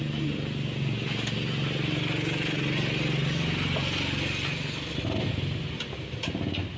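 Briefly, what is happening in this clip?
Small motor-scooter engine running.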